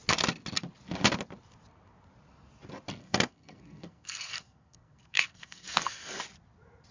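Handling noise: about six short bursts of rustling and brushing, as plush toys and the camera are moved close to the microphone.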